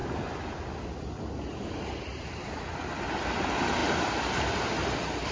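Small waves breaking and washing up a sandy beach, the surf swelling louder around the middle and then easing.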